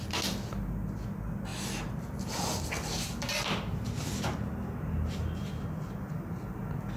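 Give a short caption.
Pen drawing lines on pattern paper along a ruler, with the paper and ruler shifting on the table.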